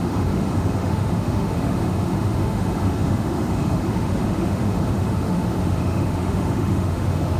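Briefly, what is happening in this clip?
Seaplane's propeller engine droning steadily, heard from inside the passenger cabin: a constant low hum with rushing noise over it.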